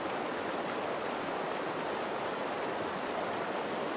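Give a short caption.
River flowing steadily through a forest: an even, unbroken rush of moving water.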